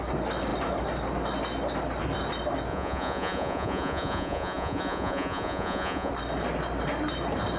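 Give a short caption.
Wine bottling line running: rotary filler machinery with a steady mechanical hum and a thin high whine, and glass bottles clinking and rattling against each other and the star wheels.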